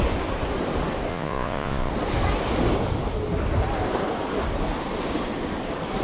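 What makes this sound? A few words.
waves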